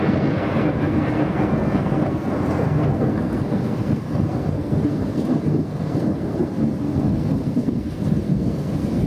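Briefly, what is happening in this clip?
Heavy rain falling steadily during a thunderstorm.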